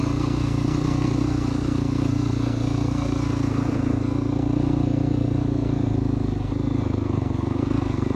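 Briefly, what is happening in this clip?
Yamaha YFZ450 sport ATV's single-cylinder four-stroke engine running hard under way, its pitch dipping and climbing several times as the throttle is worked and gears change.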